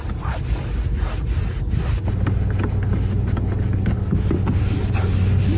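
Microfiber cloth rubbing and wiping across a car's textured plastic dashboard, wet with sprayed Armor All protectant. A low steady hum comes in about one and a half seconds in.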